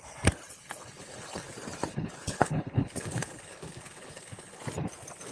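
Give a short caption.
Mountain bike knocking and clunking at irregular intervals as it rides over a rough dirt trail.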